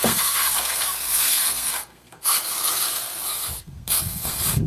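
Aerosol can of throttle body and air intake cleaner spraying through its straw into a throttle body in three bursts of hiss: a long one that stops about two seconds in, then two shorter ones, each cut off sharply.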